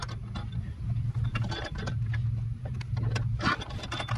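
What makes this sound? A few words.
metal hardware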